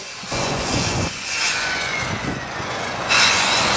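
A car passing close by on the street, a rushing sound that comes in about half a second in and grows louder near the end.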